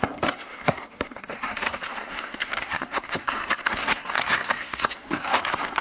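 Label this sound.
plastic wrapping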